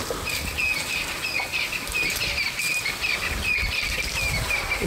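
A bird calling a steady, repeated run of short chirps, about three a second.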